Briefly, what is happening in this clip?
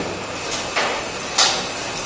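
Scattered knocks and clicks of hands working parts and the plastic sheet against a pickup truck's inner door panel.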